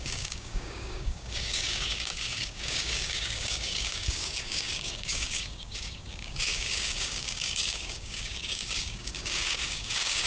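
Spinach leaves being picked by hand and laid in a wire basket: crisp snapping and tearing of the stems with leafy rustling, in several short bouts.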